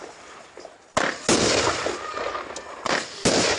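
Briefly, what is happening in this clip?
Fireworks going off.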